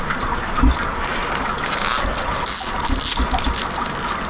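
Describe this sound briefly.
Foil booster-pack wrapper crinkling and tearing as it is handled and opened, with trading cards shuffled.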